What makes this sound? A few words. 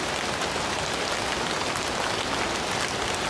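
rain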